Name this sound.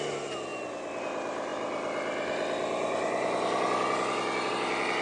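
RC truck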